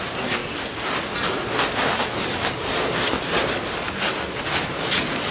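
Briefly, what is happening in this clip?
A cloth rag rubbed and wiped over a manual gearbox's metal casing around the filler plug: an uneven rustling with small scrapes and clicks.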